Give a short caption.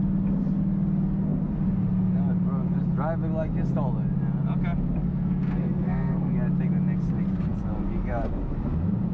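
2012 Ford Mustang GT's 5.0 V8 with an aftermarket exhaust, heard from inside the cabin while driving.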